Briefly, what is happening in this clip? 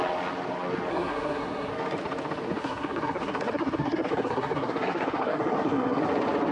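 Westland Wessex helicopter flying a display overhead, its rotor blades and turbine engine running steadily. The sound swells and fades as it manoeuvres.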